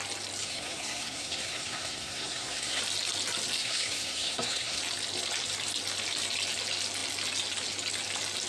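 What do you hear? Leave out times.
Battered chicken pieces frying in hot oil in a pan, a steady sizzle.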